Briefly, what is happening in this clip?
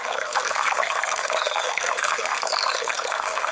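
Water pouring and trickling steadily, with short high chirps now and then.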